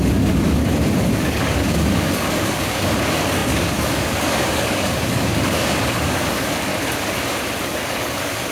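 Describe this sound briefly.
Steady rain falling in a thunderstorm.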